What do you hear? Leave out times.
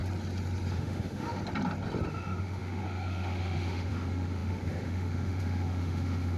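JCB 3DX backhoe loader's diesel engine running steadily under load while it digs earth and loads a tractor trolley, with a couple of sharp knocks.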